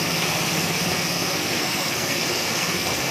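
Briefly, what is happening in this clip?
Small petrol engine running steadily, driving a mini coffee huller that strips the parchment husk from dried coffee beans.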